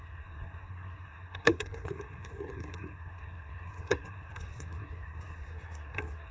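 A lemon half squeezed by hand into an empty plastic squeeze bottle, with faint soft squelching. Two sharp clicks, the first about one and a half seconds in and the second about four seconds in, over a steady low rumble.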